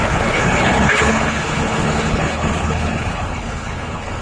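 Bus passing in street traffic, its engine running, with a short vehicle horn toot about a second in, the loudest sound.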